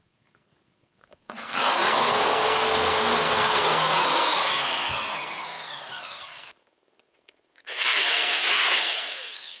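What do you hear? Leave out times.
Electric drill with a 6 mm wood bit boring screw holes through a wooden door, four runs with pauses between.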